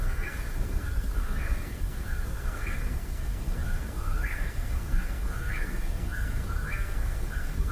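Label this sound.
whip-poor-will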